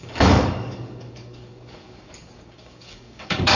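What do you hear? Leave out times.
Apartment doors and their latches.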